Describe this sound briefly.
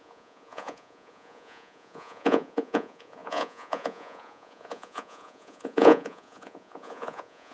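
Leather being pressed, pulled and smoothed by hand over a car door panel, with scattered irregular creaks, taps and rustles.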